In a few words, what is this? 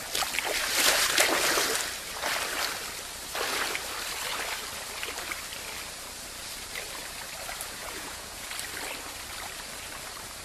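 wading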